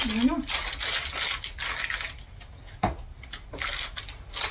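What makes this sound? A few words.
wrapper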